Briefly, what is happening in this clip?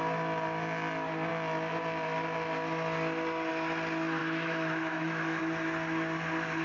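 BMW M2's engine held at high revs while its rear tyres spin and squeal in a smoky burnout.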